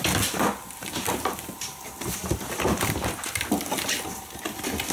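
Kittens' claws scrabbling and scratching on a sisal-wrapped cat-tree post and its fabric cubby: an irregular patter of scratches and soft knocks.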